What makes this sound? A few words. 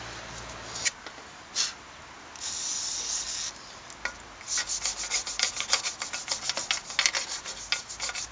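hand tool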